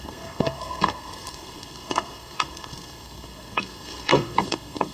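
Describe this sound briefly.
Scattered metallic clicks and light knocks from a screwdriver turning the set screw of a steel spit fork and the fork being worked onto the spit rod.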